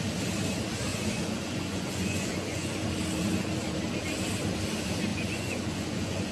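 CO2 laser fabric cutting machine running, its laser head travelling over the bed: a steady machine hum and air noise, with faint short high whines now and then.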